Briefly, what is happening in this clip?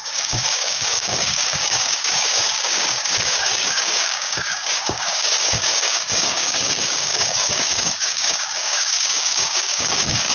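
Metallic foil gift wrap crinkling and tearing as it is pulled off a box by hand, an irregular crackle of many small clicks.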